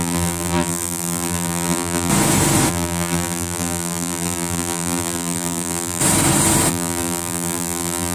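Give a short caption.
Steady hum and hiss of a 100 W CO2 laser cutting machine running as it cuts felt.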